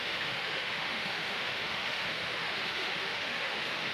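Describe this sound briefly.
Heavy rain pouring steadily onto flooded pavement and ground, an even, unbroken hiss.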